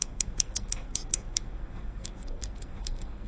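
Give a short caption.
A loose Cherry MX Blue switch and a loose Zealiostotle switch (Zealio with a click jacket) pressed by hand in turn, each giving sharp clicks. The clicks come in quick runs of several presses with short pauses between them.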